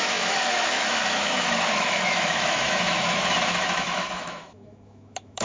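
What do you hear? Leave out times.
Electric jigsaw mounted upside down in a homemade wooden table, running steadily while a strip of plywood is fed into the blade.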